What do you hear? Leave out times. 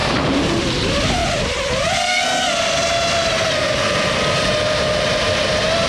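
FPV quadcopter drone's motors and propellers whining steadily.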